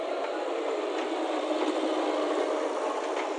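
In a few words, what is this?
backhoe loader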